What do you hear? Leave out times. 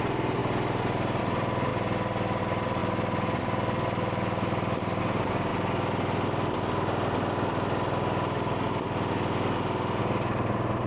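Craftsman snowblower engine running steadily at an even speed during a test run.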